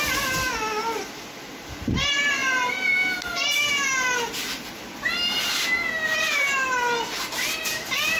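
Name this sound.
cat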